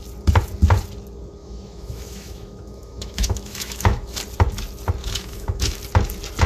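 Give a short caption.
Hands pressing and spreading crumbly semolina dough over a parchment-lined baking tray.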